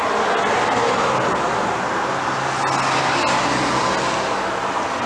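Road traffic outside, a steady rush of tyre and engine noise that swells a little as vehicles pass, with a low engine hum for a couple of seconds in the middle.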